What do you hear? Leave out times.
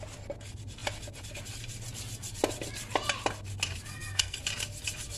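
Rubbing and scraping on a motorcycle's aluminium engine case cover, working off paint softened with thinner, with scattered small clicks and knocks as the metal parts are handled and shifted.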